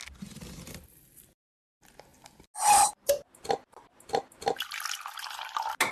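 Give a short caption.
Kitchen work sounds cut together: water running and dripping, and short knocks and clinks of pots, dishes and utensils.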